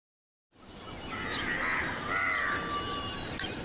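Evening outdoor ambience fading in after a moment of silence, with birds calling several times and a single sharp click near the end.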